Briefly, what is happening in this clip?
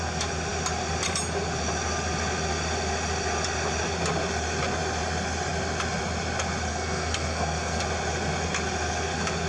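CAT 320D2 excavator's diesel engine running steadily with a low drone, with scattered sharp clicks and knocks over it.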